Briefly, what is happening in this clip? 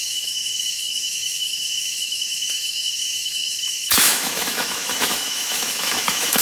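Night insect chorus of crickets and other insects.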